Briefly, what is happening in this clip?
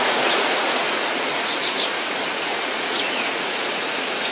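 River rapids: whitewater rushing steadily over rocks.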